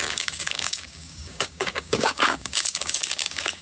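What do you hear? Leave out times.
Crinkling of small clear plastic zip bags, mixed with light clicks and taps of a plastic spoon and a hard plastic storage box, as small dry hamster treats are scooped and bagged. It comes as a run of short crackly bursts and sharp ticks.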